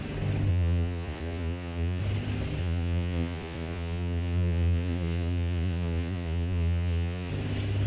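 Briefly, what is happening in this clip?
A boat engine running steadily while under way: a continuous low drone with a hiss above it.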